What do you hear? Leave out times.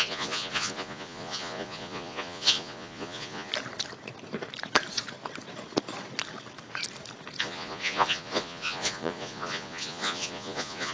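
Close-miked crunching and chewing of dried clay: bites of grey clay diya pieces breaking into a dense run of sharp crackles and clicks.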